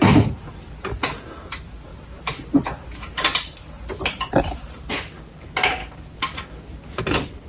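Ratchet wrench clicking faintly in short, irregular strokes as a just-loosened block-to-bell-housing bolt is backed out; the bolt is still stiff through its whole length.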